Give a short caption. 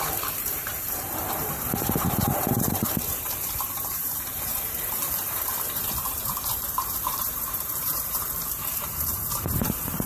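Shower spray running onto wet boots and the tub floor, a steady hiss of falling water.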